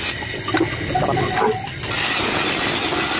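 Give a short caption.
Motor-driven grinder wheel spinning against a motorcycle's painted steel side cover, a steady rasping grind as it strips the paint to bare metal.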